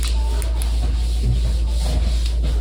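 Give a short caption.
Light rubbing and scratching sounds with a few small clicks, over a steady low hum.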